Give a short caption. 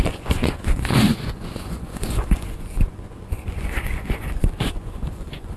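Metal spatula stirring a thick chicken and potato curry in a kadai: irregular scrapes and clicks of metal on the pan as the pieces are turned over.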